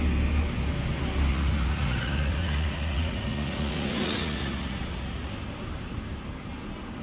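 A motor vehicle's engine running close by, a steady low rumble that slowly fades away.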